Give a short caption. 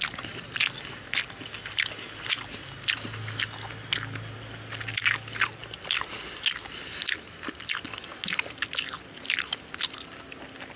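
Close-miked chewing of a mouthful of mutton biryani with raita.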